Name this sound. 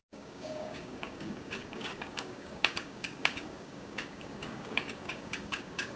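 sieve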